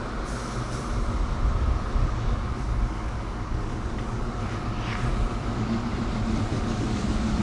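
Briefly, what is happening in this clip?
Tram running on the rails with a steady low rumble and an electric motor hum. Brief hisses come a few times, and there are two sharp clicks.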